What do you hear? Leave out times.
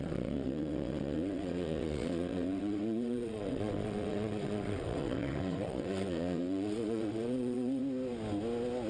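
Off-road motorcycle engine running hard on a trail ride, its pitch rising and falling over and over as the throttle opens and closes.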